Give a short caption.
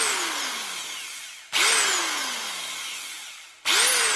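Vintage AEG electric drill spinning a circular saw disc freely, run in short trigger bursts whose whine rises and falls.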